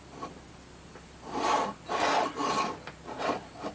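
A solar charge controller's case being slid and turned around on a countertop, giving several short scraping rubs starting about one and a half seconds in and lasting about two seconds.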